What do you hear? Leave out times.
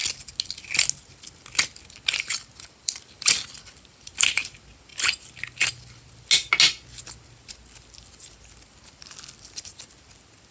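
Glossy slime being peeled out of a plastic tray and pulled by hand.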